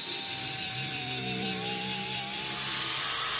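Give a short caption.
Electric angle grinder working a steel axe head, its motor whine wavering as the disc bites, stripping rust down to bright metal.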